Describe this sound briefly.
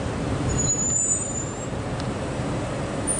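Siemens Desiro Class 450 electric multiple unit running in and braking to a stop.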